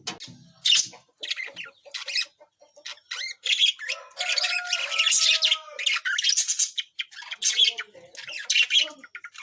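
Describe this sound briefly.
Pet budgerigars and a white Java sparrow chirping and chattering.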